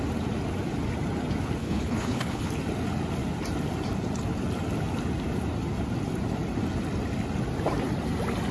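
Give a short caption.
Steady rush of a river's current around wading legs, with low wind rumble on the microphone.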